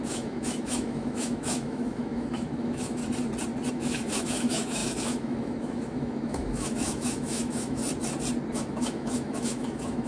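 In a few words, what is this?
brush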